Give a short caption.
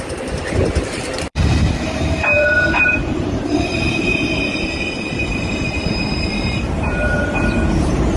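Trams at a stop: a low running rumble.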